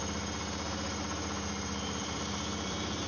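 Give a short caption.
Samsung front-loading washing machine's drum spinning up under its motor, the whine rising steadily in pitch as the spin climbs from about 500 to about 1150 RPM, over a steady low hum.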